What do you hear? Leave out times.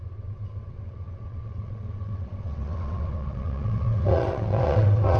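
Diesel freight train approaching and passing close by: the locomotive's engine grows louder.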